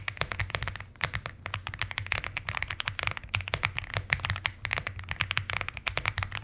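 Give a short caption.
Fast touch-typing on an Aula F75 mechanical keyboard.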